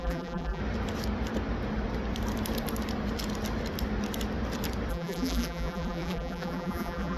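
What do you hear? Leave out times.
Steady hum of building ventilation with a constant low drone, and faint small clicks scattered through it.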